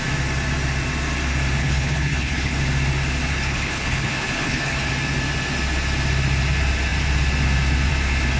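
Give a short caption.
Paper tube polishing machine running steadily: a deep motor hum that rises and falls unevenly, with a thin steady whine above it.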